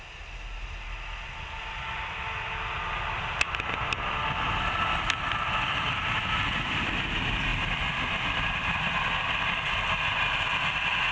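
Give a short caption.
Passenger train passing.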